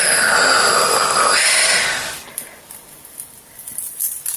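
A loud breathy rush for about two seconds, then a few faint crisp crackles as the wings are pulled off a dried, roasted grasshopper by hand.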